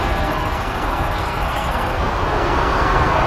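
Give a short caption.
Airbus A220 jet on its takeoff run, its Pratt & Whitney PW1500G geared turbofans at takeoff power.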